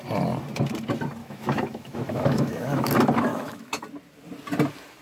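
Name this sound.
person breathing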